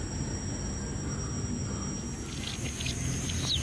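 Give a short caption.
Outdoor ambience in three spliced pieces: a steady high insect trill.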